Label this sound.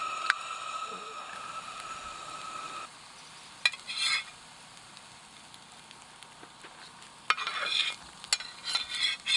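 frying pan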